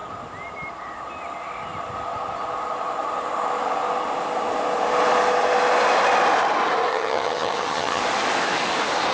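Bombardier Régio2N double-deck electric train approaching and passing close by. Its rail noise grows steadily louder to a peak about five and a half seconds in, with a steady tone running under it.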